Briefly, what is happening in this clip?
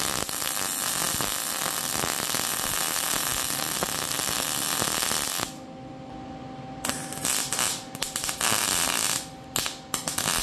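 MIG welder arc crackling with a steady sizzle, the "bacon" sound of a well-set short-circuit arc, as beads are laid on a steel tube frame. The arc runs in several beads with brief stops.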